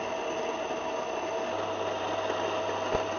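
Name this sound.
coffee grinder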